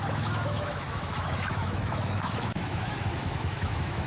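Floodwater sloshing and trickling in a flooded street, over a steady low rumble.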